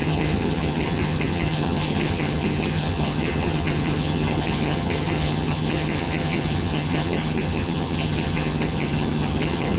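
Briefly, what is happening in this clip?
Freight train of gondola wagons and tank cars rolling past close by.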